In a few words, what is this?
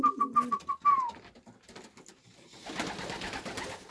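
pigeon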